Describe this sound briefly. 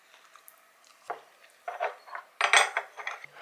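Ceramic dishes and a metal spoon clinking as tableware is gathered and stacked.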